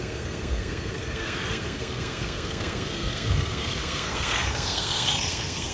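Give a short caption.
Arrma Limitless RC speed-run car's brushless electric motor whining faintly as the car is driven slowly back in.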